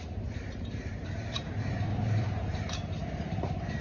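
A workshop machine running steadily with a low hum, with a few sharp metal knocks over it.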